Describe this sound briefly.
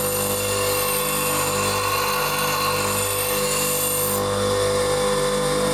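Bench grinder running with a steady motor hum while the edge of a scissor blade is ground against its wheel. The hiss of steel on the stone rises and falls as the blade is worked along the wheel.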